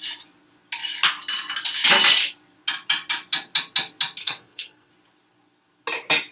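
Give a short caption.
Metal utensil scraping and clinking against a saucepan.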